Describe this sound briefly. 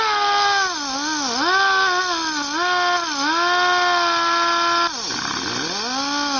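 Air die grinder with a small abrasive disc grinding the tooth edges of a Harley four-speed transmission gear to give them a radius. Its high whine dips in pitch each time the disc is pressed onto a tooth and recovers between passes, many times over.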